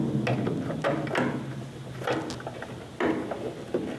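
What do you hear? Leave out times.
Long, thin Phillips screwdriver turning screws out of a plastic 8-track player housing: faint, irregular clicks and ticks as the bit works in the screw heads.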